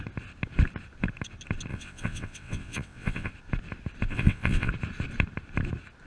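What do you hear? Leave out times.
A horse cantering over grass, heard from the saddle.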